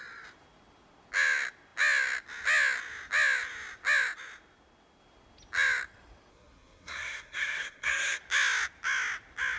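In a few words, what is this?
crow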